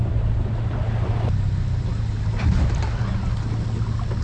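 Pickup truck engine running steadily, a low hum heard from the towed skiff, with one short thump about two and a half seconds in.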